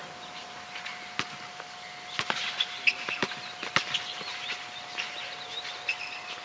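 Distant pickup basketball play: scattered faint thuds of a basketball bouncing on the court and footsteps, most of them between about one and four seconds in, over a steady faint high tone.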